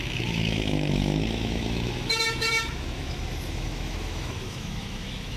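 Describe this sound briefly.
Busy road traffic with engines running steadily and short vehicle horn toots.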